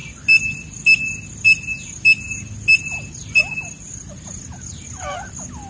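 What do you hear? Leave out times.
Grey francolins calling.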